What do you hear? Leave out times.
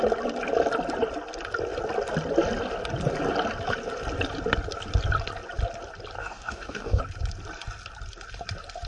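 Water gurgling and moving around a camera held underwater: a continuous muffled wash with small irregular knocks and crackles.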